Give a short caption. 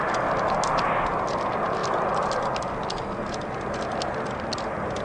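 Jet noise from a Boeing C-17 Globemaster III's four turbofan engines as it comes in to land.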